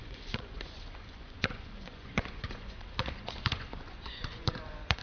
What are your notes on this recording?
At the Brighton seaside at a public basketball field. The sound of bouncing balls echoing on the concrete floor, squeeking sport shoes plus voices of the players and passengers. international city scapes - topographic field recordings and social ambiences